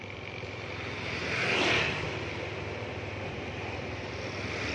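Steady motorcycle-type engine hum on the move, with passing vehicles swelling up about two seconds in and again near the end.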